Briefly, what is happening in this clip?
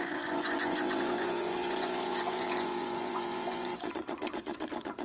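DeLonghi Magnifica super-automatic espresso machine dispensing hot water. After a short low hum.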